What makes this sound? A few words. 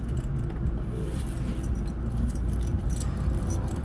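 departure bell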